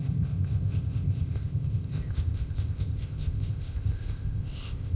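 Pencil scratching on paper: a line drawn, then a quick run of short strokes as a row of tick marks is sketched, several strokes a second, over a steady low hum.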